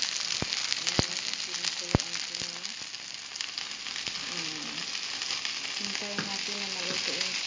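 Marinated chicken breast frying, a steady sizzle and crackle, with a few sharp knocks in the first two seconds.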